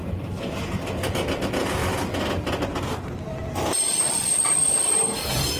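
Gangway between two cars of a Taiwan Railways local train in motion: the diamond-plate floor plates rattle and grind against each other over a running rumble, a really unpleasant sound. About four seconds in, a shrill, steady squeal joins in for just over a second.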